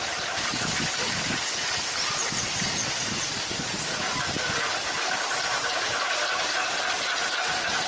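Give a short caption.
Tropical forest ambience: a steady high hiss with faint sustained tones and many short scattered chirps.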